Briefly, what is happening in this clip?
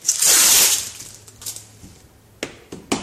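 Blue plastic protective film being peeled off the front face of a roof kerb-edge trim, in a string of short, irregular rips.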